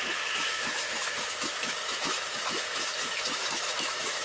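Off-road vehicle's engine running at idle, with a steady hiss and an uneven low pulsing about three times a second.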